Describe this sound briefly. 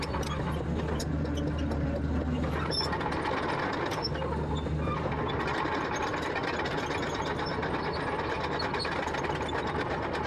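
Excavator's diesel engine running steadily.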